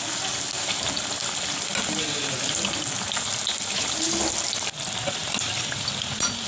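Jackfruit pakoras deep-frying in refined oil in a kadhai: a steady sizzle full of small crackles, with a few sharper clicks as a perforated slotted spoon turns them over against the pan.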